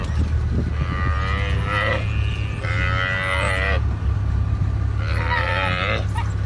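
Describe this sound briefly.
African buffalo calf bawling in distress as a pack of African wild dogs pulls it down and feeds on it.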